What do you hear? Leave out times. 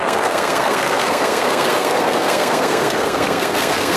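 Steel roller coaster train running at speed through banked curves: wheels rumbling on the track and wind buffeting the rider's microphone.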